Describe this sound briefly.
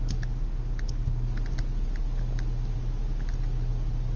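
Scattered clicks of a computer keyboard and mouse, with keys such as Option and the space bar pressed during Photoshop retouching, over a steady low hum.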